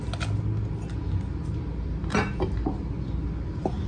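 A few short, light knocks and clinks of a kitchen knife and a ceramic bowl on a wooden cutting board as chopped garlic is scraped into the bowl, the clearest about two and a half seconds in, over a low steady hum.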